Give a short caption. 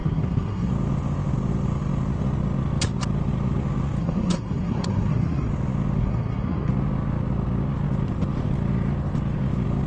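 Portable generator engine running steadily with a low hum, with a few scattered sharp knocks and clicks from work on a wooden frame.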